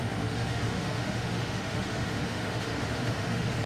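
Steady low hum under an even hiss, from a masala gravy cooking in an iron kadai on a kitchen stove. The sound drops out briefly just before the end.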